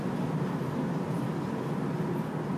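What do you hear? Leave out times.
Steady road and engine noise heard inside a moving car's cabin.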